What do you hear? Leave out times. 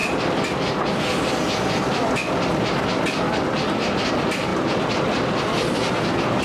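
Steam-engine-driven circular sawmill taking a cut.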